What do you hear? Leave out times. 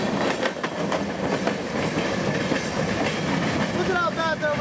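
Freight train boxcar wheels clicking rhythmically over rail joints as the cars roll past.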